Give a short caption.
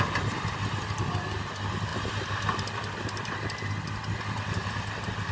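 Heavy diesel engines of a Caterpillar 320B excavator and a stationary dump truck running steadily at a low hum.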